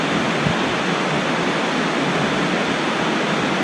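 Steady rush of a river's flowing water, an even hiss without a break.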